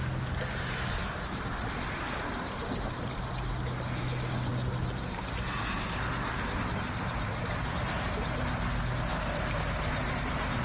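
Wind buffeting the microphone: a steady low rumble with a hiss over it.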